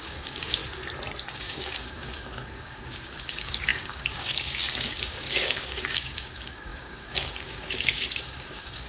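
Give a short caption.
Bathroom sink faucet running steadily, the stream splashing over hands and a doll's wet hair being rinsed under it, with brief irregular splashes.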